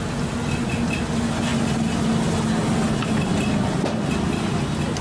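Steel spatula rapidly chopping and scraping egg mixture on a large iron tawa, a dense rattling clatter over a steady low hum that fades about three seconds in, with one sharp click about four seconds in.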